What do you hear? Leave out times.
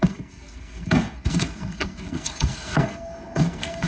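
Corrugated cardboard shipping box being opened by hand: flaps rustling and scraping as they are pulled back, with a few sharp knocks of cardboard against cardboard and the table.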